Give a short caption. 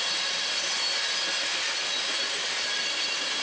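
Freight cars (tank cars, covered hoppers and boxcars) rolling past on the rails: a steady loud rush of wheels on track.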